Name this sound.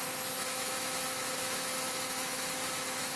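compressor engine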